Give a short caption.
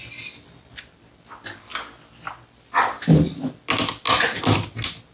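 Scattered small clicks, taps and light knocks of a screwdriver and fingers working at a laptop's open chassis while taking out its battery.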